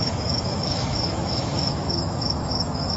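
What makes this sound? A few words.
cricket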